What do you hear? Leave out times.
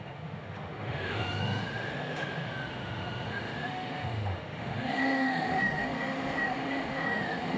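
Sport motorcycle engine running under way, its pitch sliding up and down with the throttle, over a low rumble of road and wind noise.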